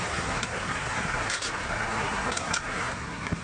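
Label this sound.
deep frying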